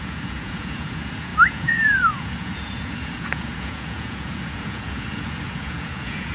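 A bird call in tropical forest: a short rising whistled note about one and a half seconds in, followed at once by a longer down-slurred whistle. A steady forest background runs underneath.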